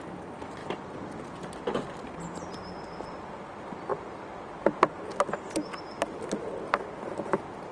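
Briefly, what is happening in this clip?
Grey squirrel eating close to the microphone: irregular clusters of sharp clicks and crunches as it chews its food.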